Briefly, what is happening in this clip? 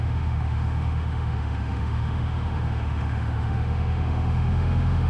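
Kubota tractor's diesel engine running as it works a sand pile, pushing with its front blade and towing a disc harrow.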